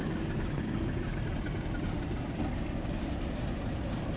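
Meter-gauge diesel locomotive running as its train pulls into the station: a steady, deep engine rumble with wheel noise on the rails.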